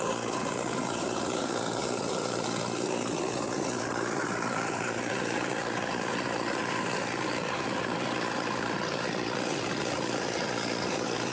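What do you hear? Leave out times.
Cessna 182T's Lycoming six-cylinder piston engine and propeller droning steadily in flight, heard inside the cabin.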